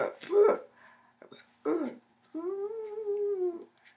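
A woman's voice uttering short wordless vocal sounds, then a single long sung note whose pitch rises slightly and falls again, held for over a second near the end.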